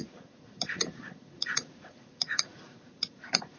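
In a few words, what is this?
computer mouse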